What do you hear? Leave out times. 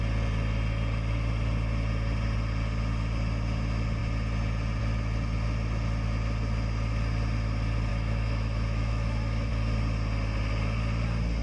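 Three-cylinder diesel engine of a Deutz-Fahr Agromaxx 4050E tractor running steadily with a nine-tine cultivator hitched.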